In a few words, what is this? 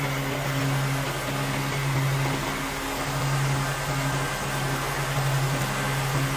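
lawn mower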